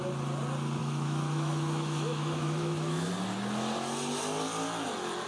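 Two drag-racing cars' engines, a red fourth-generation Chevrolet Camaro's among them, held at steady revs on the start line, then launching about three seconds in with the pitch climbing. The pitch drops sharply at a gear shift about five seconds in and climbs again as they accelerate down the strip.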